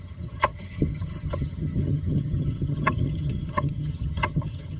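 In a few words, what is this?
knife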